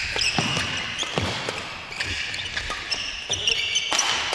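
Doubles badminton rally: several sharp racket strikes on the shuttlecock, with shoes squeaking on the court between them.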